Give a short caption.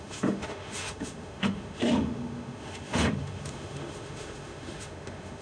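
A series of knocks and clunks as a Toyota Yaris rear shock absorber's lower rubber-bushed eye is worked off its mounting stud and the shock drops free.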